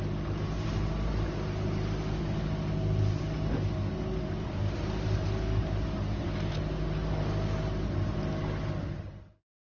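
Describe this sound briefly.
Motorboat engine running steadily under way, with wind and water hiss over it.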